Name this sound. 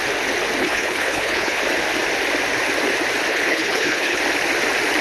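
water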